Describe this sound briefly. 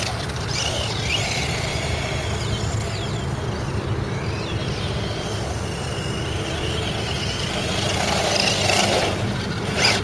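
Electric 1/10-scale RC desert buggy driving on loose dirt, its motor whining up and down in pitch with the throttle. The tyres throw up dirt.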